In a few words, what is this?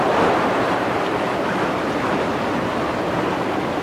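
water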